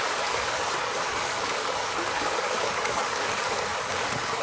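A steady rushing noise with no pitch to it, even throughout and strongest in the upper range.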